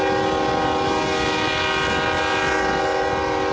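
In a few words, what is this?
train horn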